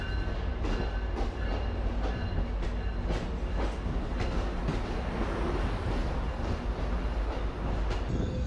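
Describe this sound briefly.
Passenger train pulling into a station platform.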